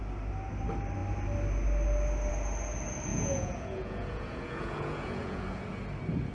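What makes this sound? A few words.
rumble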